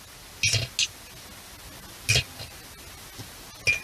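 Steel spoon tapping and clinking lightly against the curd bowl and plate as curd is spooned over fried vadas: four or five faint, separate taps.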